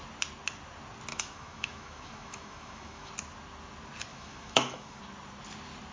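A glue stick being rubbed onto paper and paper being handled, heard as scattered small clicks and light scrapes. About four and a half seconds in comes one sharp, louder knock with a brief ring as the glue stick is set down upright on a wooden tabletop.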